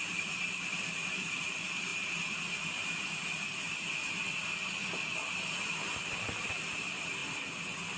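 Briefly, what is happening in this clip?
Sawmill band saw running steadily as a neem plank is fed through its blade, with a continuous high-pitched whine over the noise of the cut.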